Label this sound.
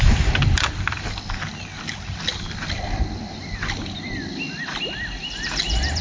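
ambience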